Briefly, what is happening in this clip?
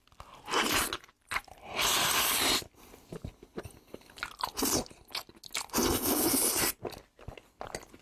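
Close-miked eating.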